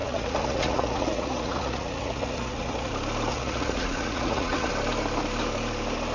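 BMW GS adventure motorcycle's boxer-twin engine running steadily at low revs on a rough gravel track, with tyres crunching over loose stones.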